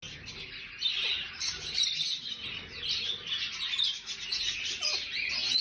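Many birds chirping and chattering at once in a dense, unbroken chorus.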